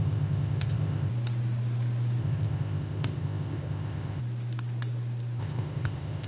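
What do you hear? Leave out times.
Lock pick and tension wrench working the pin tumblers of a padlock: a handful of small, sharp metallic clicks at irregular intervals, over a steady low hum.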